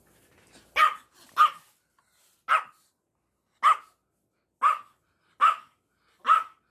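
A small dog barking: seven short, sharp barks less than a second apart, the first two close together, then one fainter bark near the end.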